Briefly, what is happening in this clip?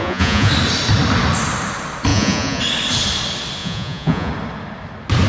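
Basketballs bouncing on a hardwood gym floor, several irregular thuds that ring on in the large hall.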